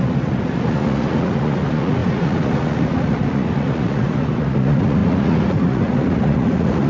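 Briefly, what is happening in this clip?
Wind and water noise with a steady low drone from a passing container ship's engine.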